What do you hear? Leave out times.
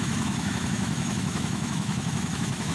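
Boeing Chinook tandem-rotor helicopter running on the ground, its twin Lycoming T55 turboshaft engines driving both rotors. A loud, steady low rotor rumble sits under a high, steady turbine whine.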